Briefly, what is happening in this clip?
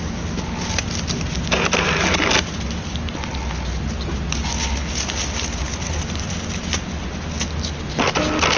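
A hamster chewing a crisp bok choy stalk: a continual quick patter of small crunching nibbles.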